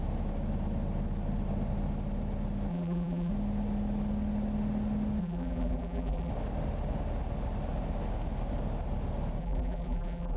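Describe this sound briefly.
A 1981 Dodge B300 van's 360 cubic-inch V8, with headers and a four-barrel carburettor, running under way, heard from inside the cab with road noise.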